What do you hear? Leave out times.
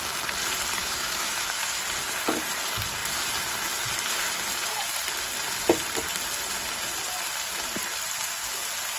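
Broccoli, onion and tomato sizzling in hot oil in a frying pan as a wooden spatula stirs them.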